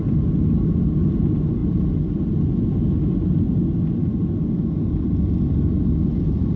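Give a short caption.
Steady low drone of a Boeing 737's jet engines and airflow, heard inside the cabin in flight, with a faint steady whine above it.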